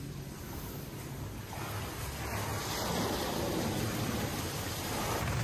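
Thunderstorm: steady rain with a low rumble of thunder that swells from about one and a half seconds in, the rain growing louder near the end.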